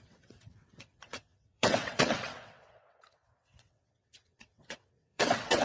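Shotgun fired twice in quick succession about two seconds in, each blast trailing off in echo, then fired twice more near the end. Small metallic clicks of the gun being handled and reloaded come between the pairs.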